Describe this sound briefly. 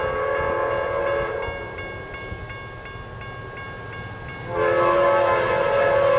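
GE P42DC locomotive's multi-chime air horn giving a horn show: a few short blasts.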